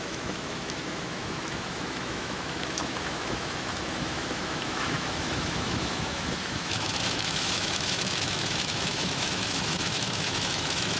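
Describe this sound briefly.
Steady hiss of tropical-storm rain and rushing floodwater.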